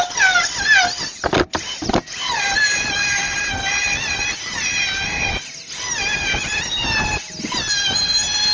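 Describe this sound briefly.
Small cordless angle grinder with a cut-off disc cutting through rusty sheet steel of a car's wheel-arch panel: a high whine that wavers and dips in pitch as the disc bites, with several short breaks in the cut.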